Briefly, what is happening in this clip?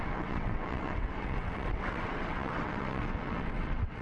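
Lamborghini V12 engines running at low revs, a steady engine note that slowly creeps up in pitch.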